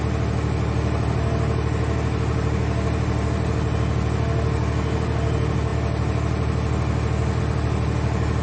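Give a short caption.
Steady hum of heavy hydraulic machinery running: the grab and the scrap car shell baler.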